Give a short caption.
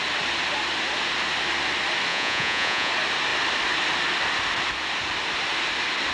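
Steady rushing of water churning against a lake freighter's steel hull as it sits in a lock.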